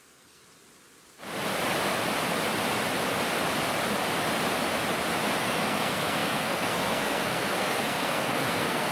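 Steady, even rushing of water, starting suddenly about one and a half seconds in.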